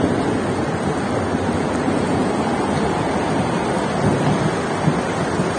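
Rain falling steadily on a wet street, a constant, even wash of noise.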